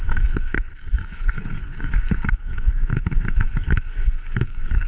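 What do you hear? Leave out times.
Mountain bike ridden fast over a rough dirt singletrack: constant rattling and knocking from the bike over bumps and roots.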